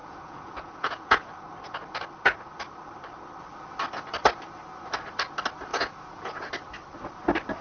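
Socket and small ratchet wrench clicking and clinking on a bicycle's steel crank arm bolt: irregular metal clicks and taps, a few sharper ones, over a faint steady hum.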